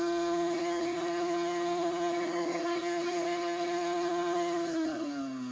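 Lincoln .61 single-cylinder two-stroke glow engine with a 13x6 propeller, running steadily at high speed, leaned out to around 10,000 rpm for break-in. About four and a half seconds in it slows, its pitch falling and the sound getting quieter.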